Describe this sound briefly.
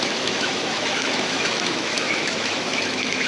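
Turbulent inlet seawater churning into whitewater, a steady rushing wash of surf.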